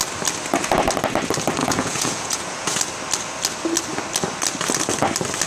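Paintball markers firing uneven, scattered shots, a few a second with short clusters, as players trade fire across the field.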